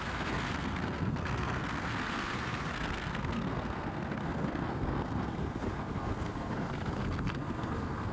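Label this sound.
boat engine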